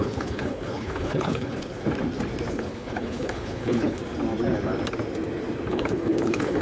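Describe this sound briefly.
Paris Métro train running along the track, heard from the driver's cab: steady rolling and motor noise with occasional sharp knocks.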